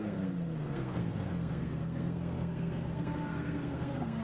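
Nissan Skyline R34 GT-R's RB26DETT twin-turbo straight-six, running through an aftermarket exhaust. The revs fall back after a blip of the throttle and settle into a steady idle by about one and a half seconds in.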